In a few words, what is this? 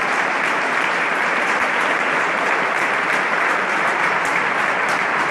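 applause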